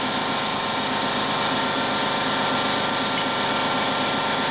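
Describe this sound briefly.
Air-powered cut-off wheel (whizzy wheel) whining as it cuts into the steel race of a Chrysler 9.25 differential side bearing.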